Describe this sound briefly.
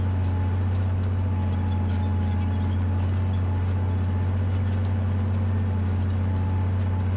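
Tractor engine running steadily under load as it pulls an International Harvester six-disc plough through the soil: a constant low drone that does not change.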